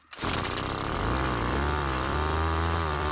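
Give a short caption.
Small engine of a Koshin EP-10P engine power sprayer being recoil-started.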